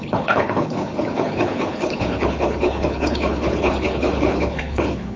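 A spatula stirring and scraping vegan mayonnaise thinned with almond milk in a wooden bowl: steady wet scraping and swishing, with a couple of sharp knocks about half a second in.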